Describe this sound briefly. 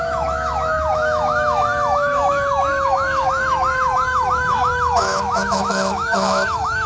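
Several fire-truck sirens sounding at once.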